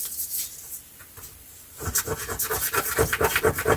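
Scratch-off card being scratched: faint, sparse scrapes at first, then quick, repeated scraping strokes from about halfway, several a second.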